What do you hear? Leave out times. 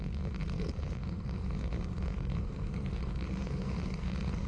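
Steady low rumble of wind and road noise on the microphone of a camera moving at speed, with no breaks or distinct events.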